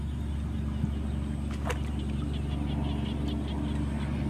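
A steady low engine drone, with a rapid high chirping pulse of about five or six a second coming and going over it.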